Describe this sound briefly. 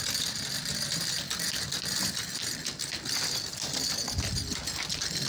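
Child's small red tricycle rattling and clicking over rough concrete as it is pushed along, a fast, irregular clatter.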